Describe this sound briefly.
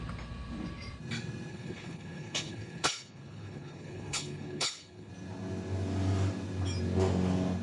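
Metal lathe running with a steady hum of several fixed tones, with occasional sharp metal clicks and clinks.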